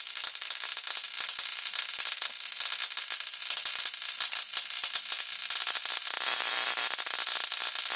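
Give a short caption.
High-voltage arc from an ignition coil, jumping between two copper wire electrodes, with the coil driven from the mains through a 4.7 microfarad current-limiting capacitor.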